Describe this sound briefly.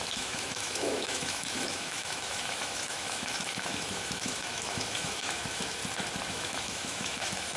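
Sliced onions frying in hot oil in a pot, a steady sizzle with fine crackles; the onions are still pale, early in frying to a golden brown.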